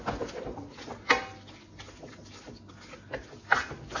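Wooden spoon stirring creamy tonnarelli in cheese and pepper sauce in a metal frying pan: wet squelching and slapping of the pasta, with a few sharper knocks of the spoon against the pan, one about a second in and more near the end.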